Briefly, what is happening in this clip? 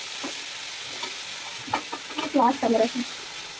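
Curry frying in an iron kadai, a steady sizzle as liquid is poured over the potatoes and greens. A metal spatula stirs and scrapes the pan, with a few light knocks.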